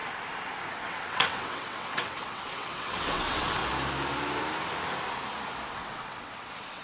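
A car passing by on the street: engine hum and tyre noise swell about three seconds in, then fade away over the next few seconds. Two sharp clicks come before it.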